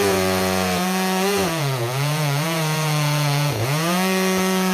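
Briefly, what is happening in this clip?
ECHO CS-620P two-stroke chainsaw running at high revs and cutting wood, its pitch dipping briefly now and then.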